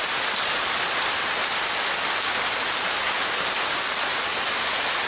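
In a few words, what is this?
rain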